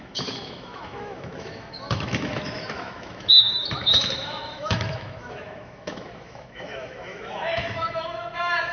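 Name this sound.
basketball game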